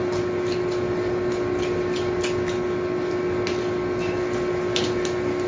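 A steady motor-like hum fills the room, with scattered light crackles and crunches as tortilla chips and lettuce leaves are handled by hand for nachos.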